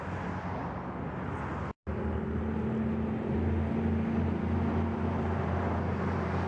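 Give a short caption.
Road traffic.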